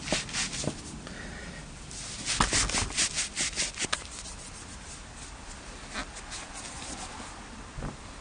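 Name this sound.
rag rubbing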